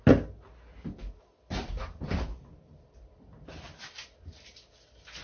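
A string of light knocks and clunks from kitchen items being handled: cupboard, bottle and pan being moved about on the counter and stove.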